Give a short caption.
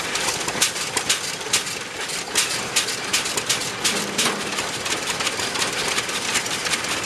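Old stationary engines with big flywheels running together, with sharp, irregular firing knocks over a steady mechanical clatter.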